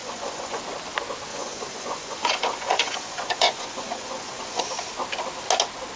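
Small plastic toy cars and figures being handled against a plastic toy parking garage: scattered light clicks and taps, with a sharp double click near the end, over a steady hiss.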